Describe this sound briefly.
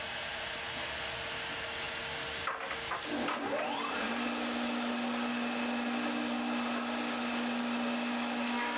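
A jointer running and planing the edge of a walnut board pushed across its cutterhead: steady, loud machine noise with the hiss of cutting.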